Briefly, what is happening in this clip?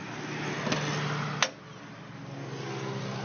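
Steady engine-like hum.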